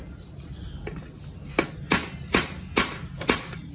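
Hammer knocking on the aluminium crankcase of a Yamaha F1ZR two-stroke engine to split the case halves. After a quiet stretch of handling, sharp knocks come in an even run of about two a second from about halfway through.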